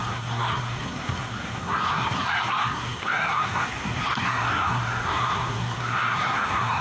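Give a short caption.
A flock of geese calling, many short honks overlapping one another throughout, over a steady low hum.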